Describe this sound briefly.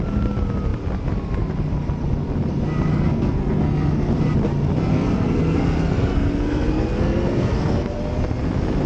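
Cobra-style race car engine heard from the open cockpit at racing speed.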